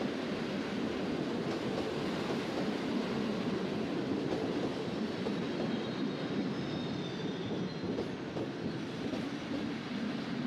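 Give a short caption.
A passenger train hauled by an EP07 electric locomotive running into a station.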